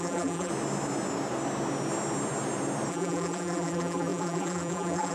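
Steady machine hum with an even hiss over it, level and unchanging.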